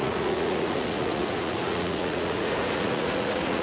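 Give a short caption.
Dirt-track stock cars' engines running as a pack around the oval: a steady drone whose pitch slowly rises and falls as the cars lap the track.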